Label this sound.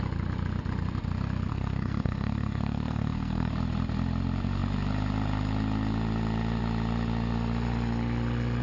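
motorcycle exhaust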